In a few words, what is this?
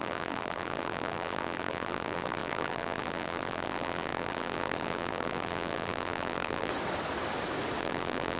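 waterfall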